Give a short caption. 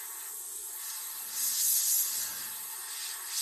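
Gaahleri Mobius airbrush hissing as it sprays thinned paint at slightly raised air pressure.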